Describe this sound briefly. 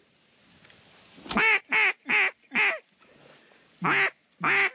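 Mallard quacking.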